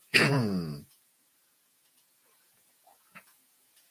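A man clearing his throat: a rough rasp, then a short grunt that falls in pitch and is over about a second in. A single faint click follows near the end.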